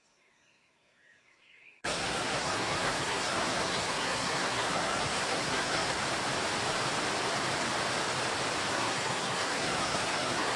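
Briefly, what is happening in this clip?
Soft bird chirping over a faint hush.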